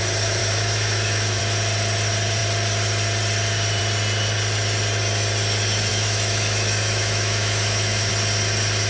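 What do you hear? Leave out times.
Wood-Mizer bandsaw mill's engine running steadily at a constant speed, with a strong low hum.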